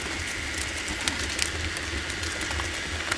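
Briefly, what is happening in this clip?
Steady low background hum, with a few faint clicks as small parts are handled in a foam-lined cardboard box.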